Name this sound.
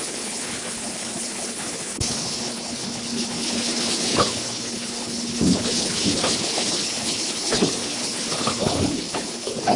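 dog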